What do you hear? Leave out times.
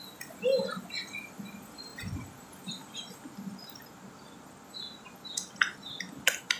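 Plastic spoon stirring sticky slime in a plastic cup as the glue and activator combine: soft scattered squelches and light clicks.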